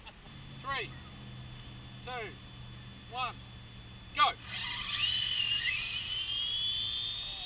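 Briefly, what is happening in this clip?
Electric RC drag cars' motors whining as they run.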